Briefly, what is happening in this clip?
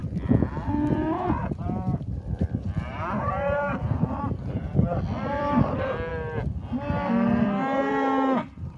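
Black Angus cows and calves mooing and bawling, one call after another with many overlapping, some low and some higher-pitched.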